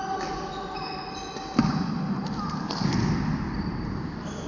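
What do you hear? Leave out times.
Badminton play in a large reverberant sports hall: sharp irregular strikes of rackets on shuttlecocks and footfalls on the wooden court floor, with voices in the background.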